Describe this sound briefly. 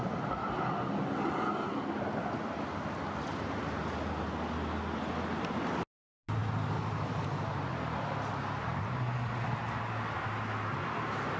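Steady traffic on a busy road, cars and other vehicles passing.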